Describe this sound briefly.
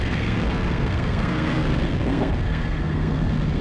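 Loud, steady rumble of performance SUV engines running on a drag strip, with a Lamborghini Urus Performante's twin-turbo V8 driving slowly past close by.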